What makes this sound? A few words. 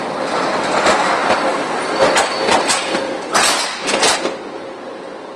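machinery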